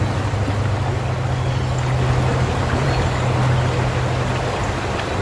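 Steady rushing of a trout stream flowing over rocks, with a low steady hum underneath that fades out near the end.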